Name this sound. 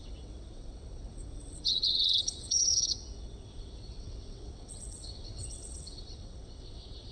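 bird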